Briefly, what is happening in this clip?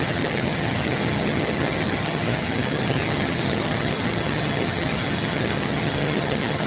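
Steady outdoor ambience: an even rushing noise with a faint low hum underneath and no distinct events.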